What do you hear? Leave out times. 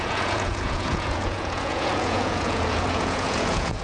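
Gusting wind on the microphone over heavy surf, with a Japan Coast Guard twin-engine turboprop plane flying over.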